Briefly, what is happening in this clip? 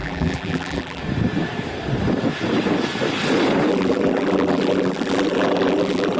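Boeing 737-8 MAX's two CFM LEAP-1B turbofan engines running at high power as the jet rolls along the runway.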